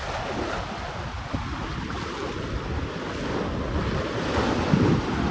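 Sea waves washing ashore, a steady rush of surf, with wind buffeting the microphone in low, uneven rumbles.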